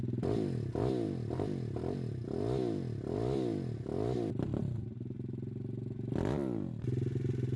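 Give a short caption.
Single-cylinder four-stroke engine of a 170cc Detroit Welsh Pit Bike idling steadily.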